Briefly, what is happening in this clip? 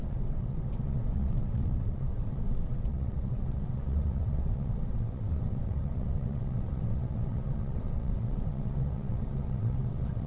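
Airport bus heard from inside the passenger cabin while riding: a steady low rumble of engine and road.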